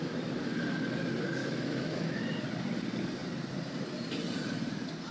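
Steady low background rumble with a short sharp click near the end.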